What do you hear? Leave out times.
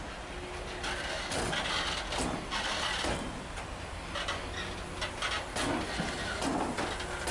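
Freight train of loaded flatcars rolling slowly past, with a low rumble and irregular metallic knocks and clanks from the wheels and couplings.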